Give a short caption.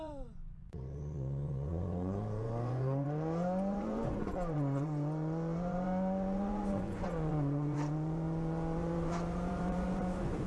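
2015 Subaru WRX's turbocharged 2.0-litre flat-four, breathing through a newly fitted catted TurboXS J-pipe, heard inside the cabin as the car pulls away.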